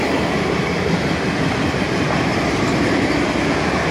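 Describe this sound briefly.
Electric regional passenger train approaching and running past.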